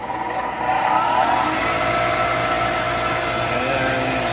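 Stock 6-inch centrifugal exhaust blower for a laser cutter, its electric motor and squirrel-cage impeller spinning up with a rising whine over the first second or so. It then runs steadily and loudly, a low hum under a rush of air with a few steady tones.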